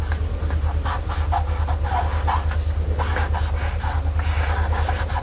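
Felt-tip marker pen scribbling on paper in quick, short strokes as it colours in a shape, over a steady low hum.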